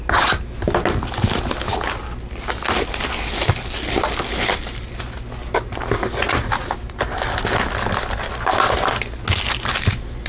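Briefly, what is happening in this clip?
Box wrapping and foil trading-card packs crinkling and tearing as a sealed box of football cards is opened and its packs handled and ripped open. The crinkles and rips come at irregular intervals, with several louder bursts.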